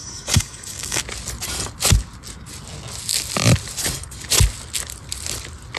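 Metal digging blade striking into soil to dig out a bamboo shoot: four sharp chops about a second and a half apart, with crunching and scraping of earth between them.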